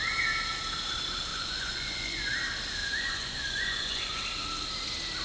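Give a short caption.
Several songbirds chirping and singing in short, varied whistled phrases over a steady, high-pitched insect drone.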